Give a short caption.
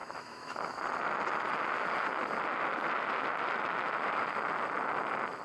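BMW HP2 Enduro boxer-twin motorcycle under way on a dirt track.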